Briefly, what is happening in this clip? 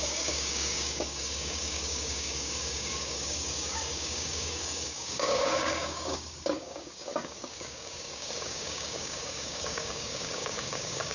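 Water at a rolling boil in a metal pot with petai pods in it, a steady bubbling hiss. A few sharp clicks and knocks against the pot.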